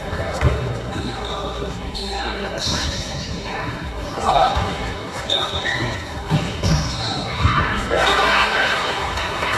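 A basketball being dribbled on a hardwood gym floor, with repeated thumps, while sneakers squeak in short high chirps. Voices shout, loudest about eight seconds in.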